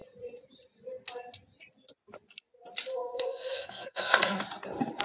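Scattered light clicks and taps, sparse and uneven, with a little faint voice or breath near the start and toward the end.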